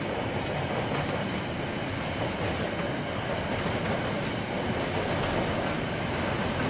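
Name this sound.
freight train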